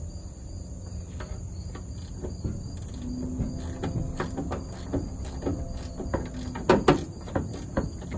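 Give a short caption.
Metal-on-metal clicks and clinks from a socket ratchet working the cable nuts on a starter solenoid's terminals, scattered and irregular.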